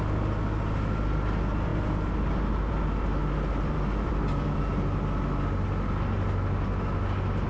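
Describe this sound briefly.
Tractor engine running steadily, a constant low drone with a few steady higher tones over it.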